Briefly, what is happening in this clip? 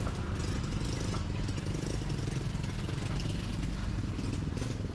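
Street-market ambience dominated by the steady low hum of nearby motorbike and traffic engines.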